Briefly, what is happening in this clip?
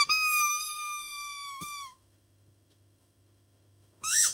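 Rubber pig squeaky toy squeezed in a Siberian husky's jaws.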